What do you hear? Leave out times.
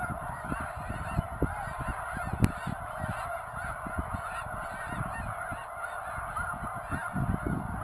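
Flock of snow geese calling: a dense, continuous chorus of honking and yelping from many birds at once, with low rumbles and thumps underneath.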